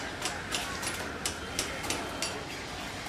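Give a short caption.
City street din.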